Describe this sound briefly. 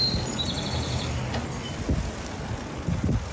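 Bicycle rolling on a paved path: a steady low rumble of tyres on asphalt.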